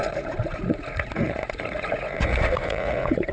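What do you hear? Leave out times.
Underwater sound picked up through a waterproof camera housing: a low murmur of water with many scattered sharp clicks and crackles.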